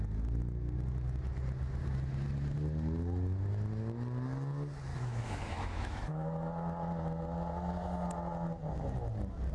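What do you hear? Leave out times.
Modified car engines revving and accelerating away one after another, the pitch climbing again and again as they pull through the gears.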